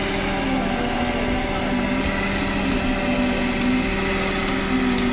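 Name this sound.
engine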